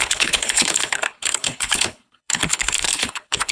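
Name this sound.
mechanical keyboard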